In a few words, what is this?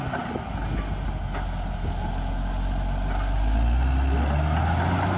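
bulldozer engine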